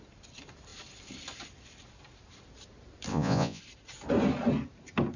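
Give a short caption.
Desk stapler clacking as it staples paper pennants to a yarn string, with paper rustling as the pennants are handled.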